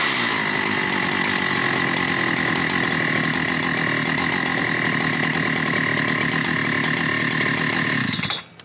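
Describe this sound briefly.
Large older two-stroke chainsaw with a long milling bar being pull-started after sitting unused for a long while.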